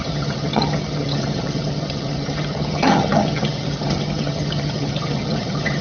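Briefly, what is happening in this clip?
Sesame-coated anarsa deep-frying in a kadhai of oil over a low-to-medium flame, a soft steady bubbling under a low hum.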